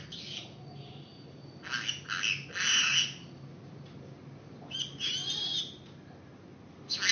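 Green-cheeked conure giving a string of short, high-pitched calls: four bursts, the loudest about two and a half seconds in.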